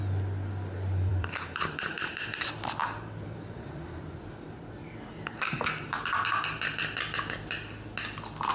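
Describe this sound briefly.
A spoon clinking and scraping against dishes in several short runs of quick taps, as whipped dalgona coffee is scooped and dropped onto milk in a glass.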